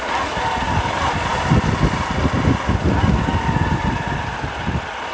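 Honda motorcycle engine running while riding at low speed, mixed with a low rumble that grows louder about one and a half seconds in and eases near the end.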